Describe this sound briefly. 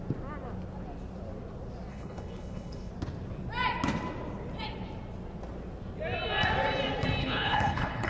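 Basketball being played in a gym: a few ball bounces and thuds.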